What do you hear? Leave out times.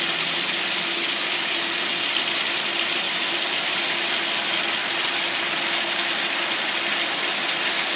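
Steady rush of moving water with a constant low hum underneath, from the pool and spa's circulating water and pump. It runs evenly, with no splashes or knocks.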